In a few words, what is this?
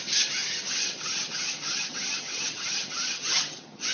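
robot motor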